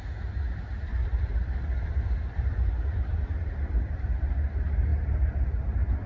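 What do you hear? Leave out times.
A string of CN GE diesel locomotives, ES44AC and ET44AC units running as one multi-engine move, rolling slowly past with a steady low rumble.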